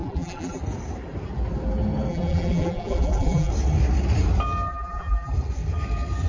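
Hudson-Bergen Light Rail articulated train passing close by, its wheels and running gear making a steady low rumble. Near the end a steady high tone sounds twice.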